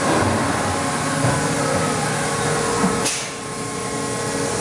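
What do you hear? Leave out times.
Haas VF-4 CNC vertical machining center with a trunnion rotary table running in its enclosure: a steady machine hum and hiss.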